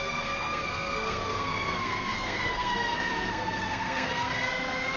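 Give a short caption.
Fire engine siren wailing slowly.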